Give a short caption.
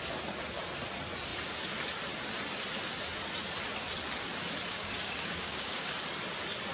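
Heavy rain falling steadily, a dense even hiss of drops.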